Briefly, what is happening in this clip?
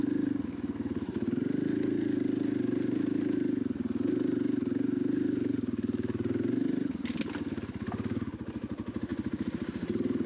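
KTM 500 EXC dirt bike's single-cylinder four-stroke engine running on the trail.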